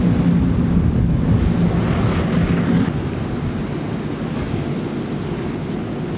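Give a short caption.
Steady engine and street noise.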